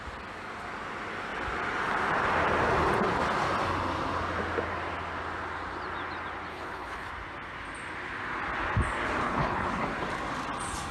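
Hessische Landesbahn VT2E diesel railcar approaching: a low engine drone and rumble that swells, eases, and builds again as the train nears, with a brief low thump about eight and a half seconds in.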